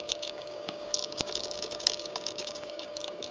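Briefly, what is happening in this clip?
Cast-iron Wilton 79A rapid-acting bench vise being worked by hand: irregular metallic clicking, clinking and rattling as the handle and screw are turned and the parts move.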